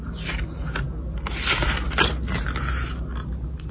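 A page of a picture book being turned: faint paper rustling and scraping with a few light taps, busiest about one and a half to two seconds in.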